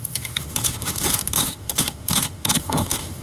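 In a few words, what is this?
digging tool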